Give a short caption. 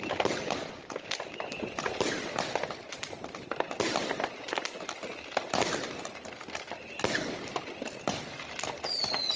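Vuurwerkmania 'Dragon Fire' 25-shot firework cake firing.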